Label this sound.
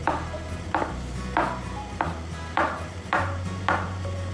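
bench scraper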